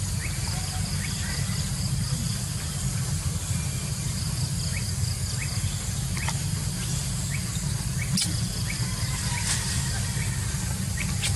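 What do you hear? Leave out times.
Outdoor ambience: a steady low rumble under a faint, high, pulsing trill of insects. A few sharp clicks and a few short chirps break in now and then.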